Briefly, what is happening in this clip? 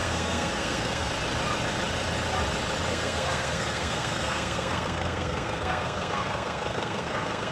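Steady outdoor background noise with an engine running.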